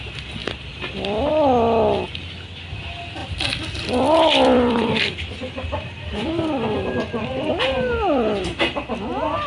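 Bengal kitten growl-yowling with a string clenched in its mouth, guarding it while it is tugged: about four drawn-out calls, each rising and then falling in pitch.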